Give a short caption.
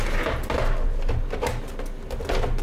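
Handling of a Lenovo IdeaCentre all-in-one PC and its back cover as the cover is lined up for refitting.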